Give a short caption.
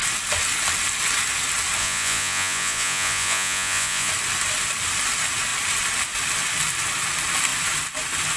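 Minced beef sizzling steadily as it browns in olive oil in a frying pan, with a few light scrapes and taps of the utensil as it is stirred and the lumps are broken up.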